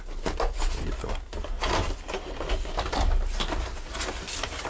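Stiff plastic packaging being handled: a clear plastic blister cover and a vacuum-formed accessory tray clicking and crackling irregularly, with a few sharper snaps.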